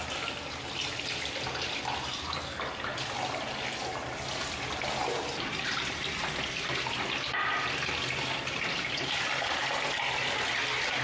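Tap water running and splashing into a stainless-steel kitchen sink as dishes are rinsed by hand, with small clinks throughout. A single sharp knock about seven and a half seconds in is the loudest moment.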